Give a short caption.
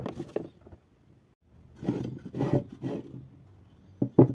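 Plywood panels being handled and fitted together into a box by hand, with scattered knocks and clacks of wood on wood and rubbing and short hissing scrapes between them.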